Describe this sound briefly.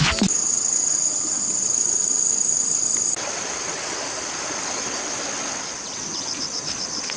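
Chorus of insects in vegetation, shrilling in steady high continuous tones.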